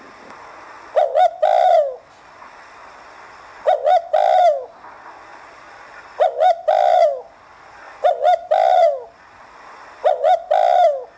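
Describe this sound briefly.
Spotted dove cooing the 'thúc gù' coo.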